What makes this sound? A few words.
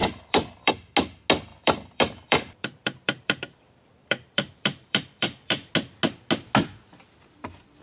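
wood chopping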